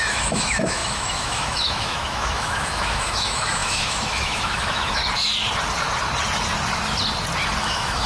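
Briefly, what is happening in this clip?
Woodland birds singing.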